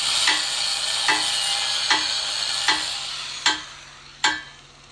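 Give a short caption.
Handheld angle grinder grinding the edge of a steel flange plate in several passes, a steady motor whine under the hiss of the disc on metal, with short pauses between passes.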